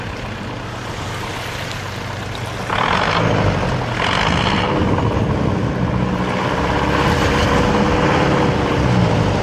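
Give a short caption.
Boom boat's engine running and revving up and down in surges as it works the logs, mixed with the noise of road traffic passing.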